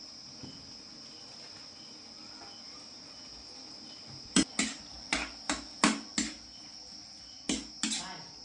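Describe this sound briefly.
Kitchenware clattering.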